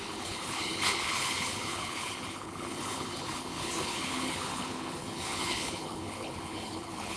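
Water with spices and tea powder boiling hard in a stainless steel pot on a gas burner, a steady bubbling hiss, with one sharp click about a second in.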